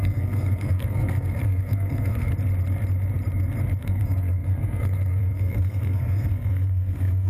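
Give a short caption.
Steady, muffled low rumble of road vibration and wind from a bicycle riding over wet pavement, picked up through a seat-post-mounted GoPro's sealed housing.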